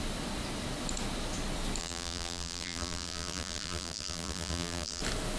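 Typing on a computer keyboard: a few isolated clicks, then a quick run of keystrokes from about halfway through as a search phrase is typed.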